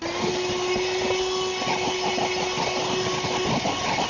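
MECO cordless handheld vacuum switching on about a quarter second in and running with a steady whine over a rush of air. Frequent small crackles are heard as it picks up crud from the car carpet.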